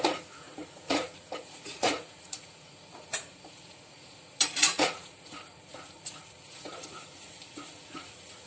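Wooden spatula scraping and knocking against a steel kadai as grated mango and carrot are stirred and sautéed in oil. The strokes come irregularly, and the loudest cluster is about five seconds in.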